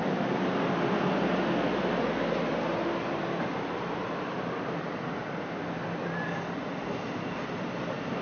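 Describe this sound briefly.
New Jersey Transit bilevel commuter train pulling out of the station, its cars rolling past with wheel and rail noise that grows louder as it gathers speed.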